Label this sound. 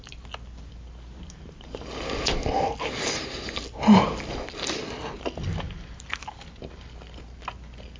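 burger wrapper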